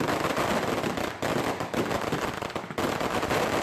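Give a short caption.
A fireworks barrage: a dense, nearly unbroken stream of sharp bangs and crackling reports in rapid succession.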